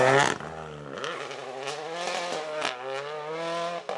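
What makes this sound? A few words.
rally car engine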